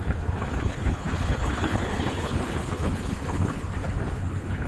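Wind buffeting the microphone over a steady low rumble of road and engine noise from a moving vehicle.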